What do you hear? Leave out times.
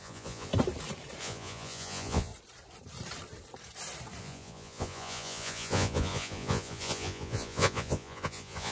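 Irregular rustling, scraping and knocks as a freshly landed whitefish is handled on the ice.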